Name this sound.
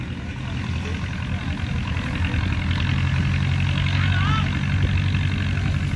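tractor engine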